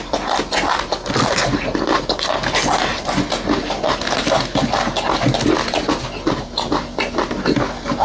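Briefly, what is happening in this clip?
People eating: irregular crunching bites and chewing sounds, a quick scatter of clicks and crackles with no steady rhythm.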